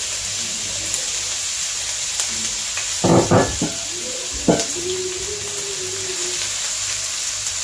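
Chopped garlic sizzling in hot olive oil in a wok, a steady hiss, with a spatula stirring it near the end. A brief voice-like sound stands out about a third of the way in.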